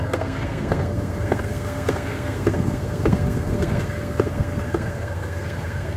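DF5D diesel-electric locomotive's engine running with a steady low drone as it moves slowly with a coal train. Sharp clicks repeat a little under twice a second through it.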